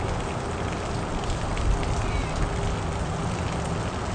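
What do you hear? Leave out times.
Steady heavy rain falling on foliage and the ground.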